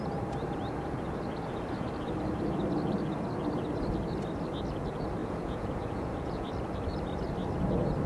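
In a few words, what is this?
jet airliner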